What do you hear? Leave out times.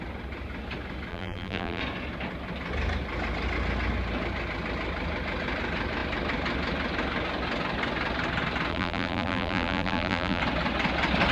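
Diesel engine of a small narrow-gauge yard locomotive running steadily as it pushes a boilerless steam locomotive chassis down the track.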